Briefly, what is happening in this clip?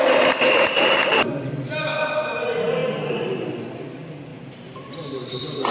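Badminton doubles play in a large hall: racket strikes on the shuttlecock and players' shoes on the court.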